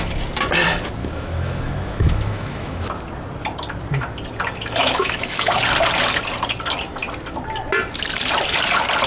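Water poured from a steel pot over a stone cooking pot and its lid, splashing and dripping into a metal basin as the stone pot is rinsed. There are two longer spells of pouring and a few sharp knocks as the pot and lid are handled.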